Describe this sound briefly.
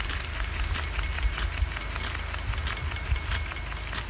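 Garden irrigation sprinklers running.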